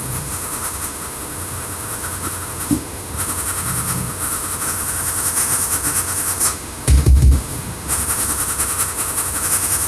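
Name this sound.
paintbrush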